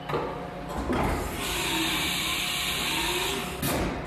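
Haas TM-1p automatic tool changer swapping the end mill out of the spindle for the probe in carousel pocket 10: a clunk about a second in, a steady hiss for about two seconds, and a sharp clunk near the end as the new tool is taken.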